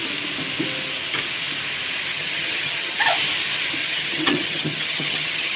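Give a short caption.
Shredded vegetables and minced chicken sizzling in a steel wok over a high flame while being stirred and tossed. A slotted spoon clinks sharply against the pan side several times.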